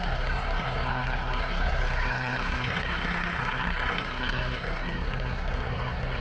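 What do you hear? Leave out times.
Compact tractor's engine running steadily at a constant speed while the front loader holds and raises its water-filled bucket.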